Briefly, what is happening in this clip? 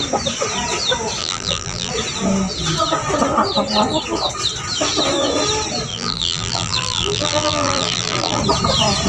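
Chickens clucking and calling.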